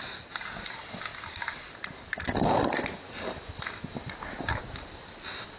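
Aerosol spray-paint can hissing in short bursts as white primer is sprayed on, with small clicks and knocks from handling the can. A louder rustling noise comes about two and a half seconds in.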